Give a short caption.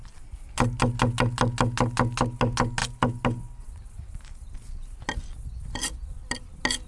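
Chef's knife chopping onion on an end-grain wooden board.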